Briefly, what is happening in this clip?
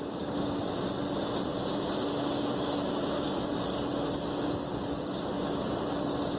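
Steady machine drone with a constant hum, from an air-cooled chiller running, mixed with water from a garden hose hissing onto the condenser coil fins.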